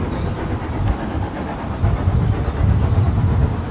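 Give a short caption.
LSWR S15 4-6-0 steam locomotive working a train in the distance, its exhaust beats coming across open country as low, uneven chuffs.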